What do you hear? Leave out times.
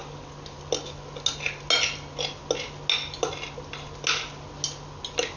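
Metal fork and spoon clinking and scraping against a plate, about twenty irregular sharp clinks, as rice noodles are mixed and dipping sauce is spooned over them.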